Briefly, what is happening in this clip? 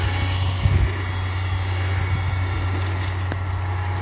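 Heavy diesel plant running steadily at work: the low drone of an excavator and tipper truck engine, with a few short low rumbles.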